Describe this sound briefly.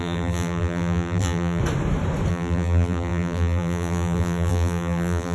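Steady low rumble of background noise.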